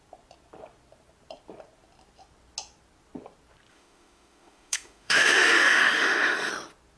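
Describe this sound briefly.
A man swallowing a shot of somaek (soju mixed with beer), small mouth sounds.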